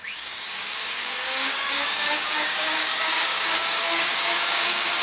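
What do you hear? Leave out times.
Small handheld rotary power tool spinning up to speed and working an ash walking-stick shank.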